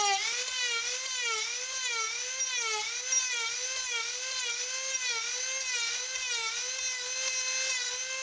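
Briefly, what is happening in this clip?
Dremel rotary tool with a small disc, its high-pitched whine wavering up and down in pitch as the disc bites into and lifts off the wood of a carved dummy head.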